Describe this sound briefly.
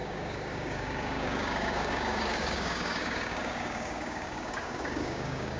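A motor vehicle passing by.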